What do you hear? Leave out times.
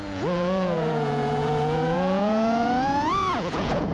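FPV freestyle quadcopter's motors and propellers whining, the pitch swooping up and down with the throttle.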